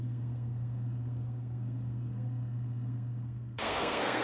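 A steady low hum, then about three-quarters of the way through a single pistol shot on an indoor range, heard as a sudden loud burst of noise that briefly swamps the hum.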